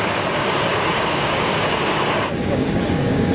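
Boeing 737 airliner's jet engines running: a steady roar. About two and a half seconds in it changes to a duller rumble with a faint, thin, steady whine over it.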